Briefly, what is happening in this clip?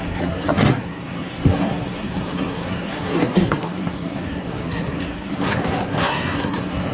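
A cardboard shipping box being opened by hand.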